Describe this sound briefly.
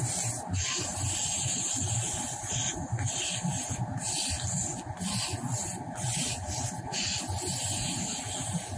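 HighTex 828Q laser webbing cutting and hole-punching machine running through a cut.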